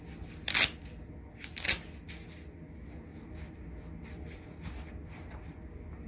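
Brief rustling, scraping handling sounds off to one side: two louder rasps about a second apart early on, then only faint scattered ticks.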